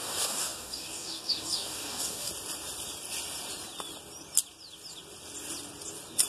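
Birds chirping: quick, high, falling notes in small clusters, with two sharp clicks, one about two-thirds of the way in and one near the end.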